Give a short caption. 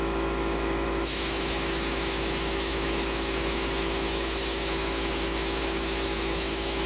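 Spray gun spraying a clear topcoat of finish onto wooden cabinets. It hisses steadily in long passes, breaking off briefly several times between passes, over a steady machine hum.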